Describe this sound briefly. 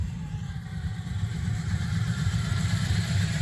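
The 1964 Chevy II Nova street car's 430-horsepower engine rumbling as the car drives closer, growing steadily louder.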